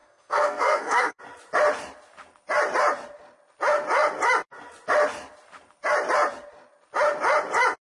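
A dog barking in quick runs of two or three barks, about one run a second, breaking off abruptly near the end.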